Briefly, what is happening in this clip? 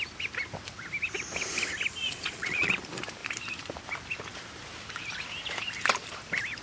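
Young ducklings peeping over and over in short, high calls that slide in pitch, with scattered soft clicks as they dabble their bills in muddy water.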